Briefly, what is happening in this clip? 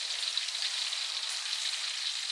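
Battered duck pieces deep-frying in a wok of hot oil: a steady sizzle with scattered pops and crackles.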